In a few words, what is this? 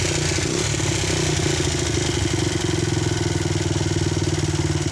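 motorcycle engine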